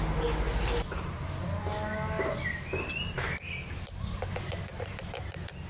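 An animal calls once in the background with a drawn-out call that rises in pitch, then a small metal sieve is tapped in a quick run of light clicks, about eight in a second, while cocoa is sifted through it onto the tiramisu cups.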